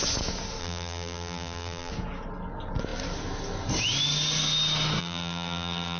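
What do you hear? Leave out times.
Faucet in a train's lavatory sink hissing as the water runs.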